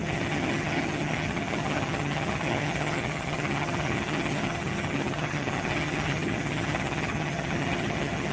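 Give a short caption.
Sikorsky UH-60L Black Hawk, a twin-turboshaft helicopter with a four-blade main rotor, running steadily on the ground with its rotors turning. A constant high whine sits over the rotor and engine noise, with no change in pitch or level.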